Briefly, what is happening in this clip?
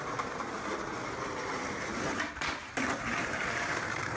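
Skateboard wheels rolling over rough asphalt, a steady grinding hiss.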